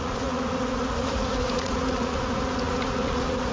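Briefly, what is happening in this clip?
Honeybee swarm buzzing steadily, a hum of many bees as the swarm is going into a hive box.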